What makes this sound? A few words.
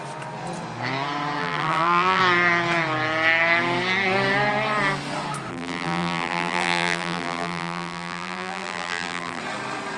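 race car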